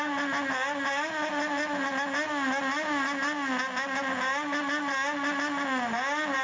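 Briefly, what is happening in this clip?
Modified motorcycle engine being revved by a stationary rider in a 'call': held at high revs while the throttle is rolled quickly up and down in a wavering, rhythmic pattern.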